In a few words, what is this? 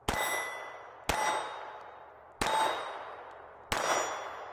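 pistol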